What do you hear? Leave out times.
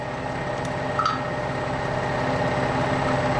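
Liebherr LTM 1250-1 mobile crane's diesel engine running steadily while it hoists a load.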